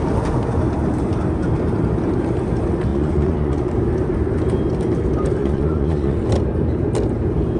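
G-scale model log cars rolling past on the track: a steady rumble of their wheels on the rails, with a few sharp clicks, two of them close together late on.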